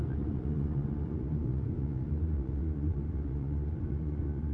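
Steady low cabin roar of a Boeing 787-8 airliner descending on approach: engine and airflow noise heard from inside the cabin, even and unchanging.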